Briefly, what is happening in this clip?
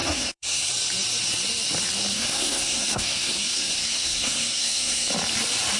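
Steady, high-pitched chorus of insects, with scattered faint rustles and clicks.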